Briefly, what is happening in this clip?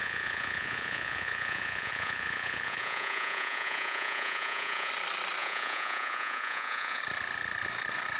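Corded electric demolition hammer with a chisel bit hammering into a masonry wall, running almost without pause: rapid blows under a steady high motor whine.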